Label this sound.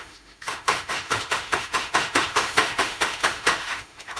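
tapping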